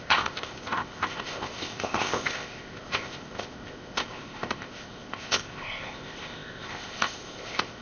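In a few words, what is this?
bamboo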